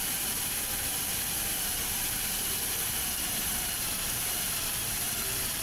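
Handheld power drill running steadily, its twist bit cutting a pilot hole through a bar of scrap metal with a high hiss. The cut is going well, throwing off a good chip.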